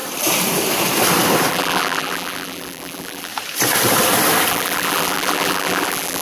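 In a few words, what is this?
ocean waves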